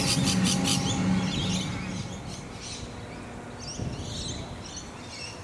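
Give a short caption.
Comeng electric suburban train passing close by: wheels rumbling on the rails under a steady whine of several tones that sags slightly in pitch as it goes past.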